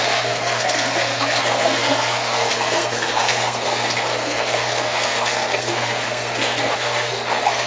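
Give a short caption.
Spa pump running through a timed 10-minute cycle: water circulating and trickling steadily over a constant low motor hum.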